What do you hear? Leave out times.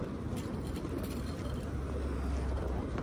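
Road traffic on a busy city street: cars passing with a steady low rumble.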